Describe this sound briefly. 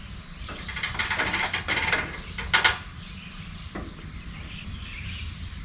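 A short rattling clatter of clicks and knocks.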